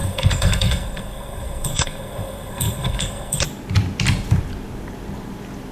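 Computer keyboard typing in short runs of keystrokes, with two sharper, louder clicks, one a little over one and a half seconds in and one about three and a half seconds in. The keys stop about four and a half seconds in.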